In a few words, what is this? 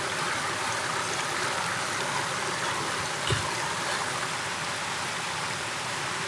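river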